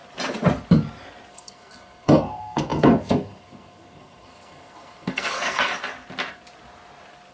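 Knocks and clatter of handling a metal shelf bracket and a drill as they are picked up and set against the wall, in three short bouts, the loudest about two to three seconds in.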